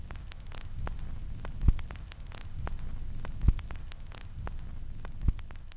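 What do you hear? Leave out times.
Low hum and crackling static.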